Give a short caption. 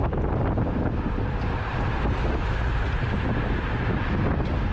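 Steady, loud wind noise from air rushing over the microphone of a cyclist racing at speed in a criterium pack.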